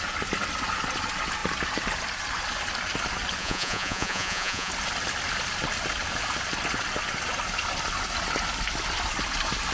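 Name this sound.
running water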